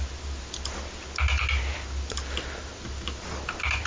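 Computer keyboard keys tapped in a few short clusters of clicks about a second apart, over a steady low hum.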